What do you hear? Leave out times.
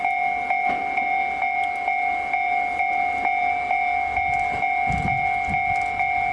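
A railway warning bell rings throughout in a fast, even, repeating ding.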